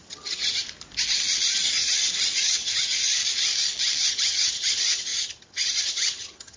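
Tiny hand-crank dynamo LED flashlight being cranked: its small plastic gears and generator give a high whir whose pitch wavers with the crank speed, with a few short breaks, dying away near the end. The freshly reassembled dynamo is turning and working.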